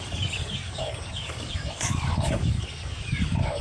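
A crowd of ducklings peeping, many short falling chirps overlapping, with some low bumps underneath.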